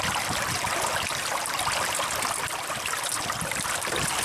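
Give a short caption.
Several hooked fish thrashing at the water's surface on a multi-hook line, a steady splashing with many small sharp splashes throughout.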